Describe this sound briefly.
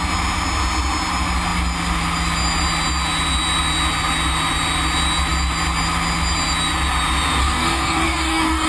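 A BAC Strikemaster's Rolls-Royce Viper turbojet running steadily in flight, heard inside the cockpit: a dense rumble under a high whine. The whine and a low hum shift slightly in pitch a few times.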